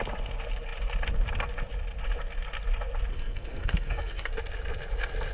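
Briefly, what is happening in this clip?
An underwater camera on a night dive.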